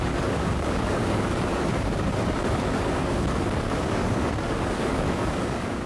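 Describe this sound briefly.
Steady in-flight noise of aircraft engines and rushing air, an even rushing sound with a faint steady tone in it.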